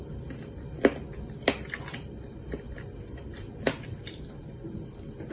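Close-up chewing and lip smacking while eating fried chicken off the bone, with a few sharp mouth clicks, the loudest about a second in and near the middle.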